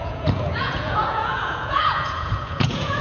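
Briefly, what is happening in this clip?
A volleyball rally in an indoor arena.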